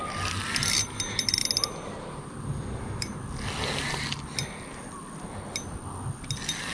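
Fishing reel working while a hooked striped bass is played: mechanical ratcheting and clicking that comes in a few bursts.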